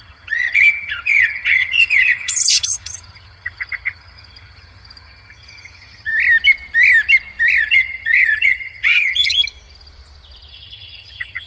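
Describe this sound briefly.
Common blackbird singing.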